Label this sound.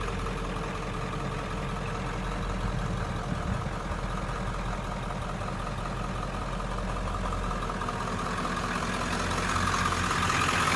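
diesel engine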